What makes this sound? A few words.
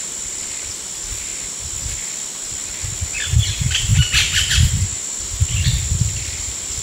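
bird chirps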